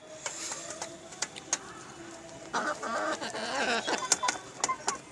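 Chickens pecking pomegranate seeds from a steel pan, their beaks tapping the metal in scattered sharp clicks. About halfway through, a chicken gives a clucking call lasting over a second.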